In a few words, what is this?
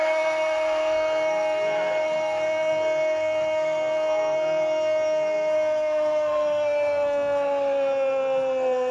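commentator voice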